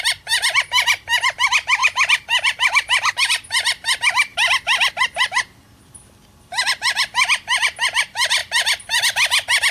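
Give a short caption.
Young red-shafted northern flicker calling in a fast, unbroken series of evenly repeated notes.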